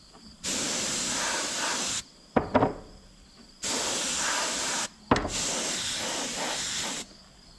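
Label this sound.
spray gun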